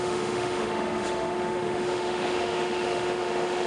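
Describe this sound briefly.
Blanchard 20D rotary surface grinder running: a steady motor hum over a rushing noise from the spinning wheel head and chuck.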